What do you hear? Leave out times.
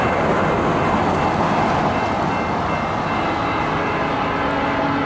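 Approaching diesel freight train: a low locomotive rumble fading under a steady wash of noise.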